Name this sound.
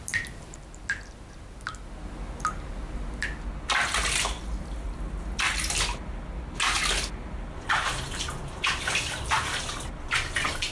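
water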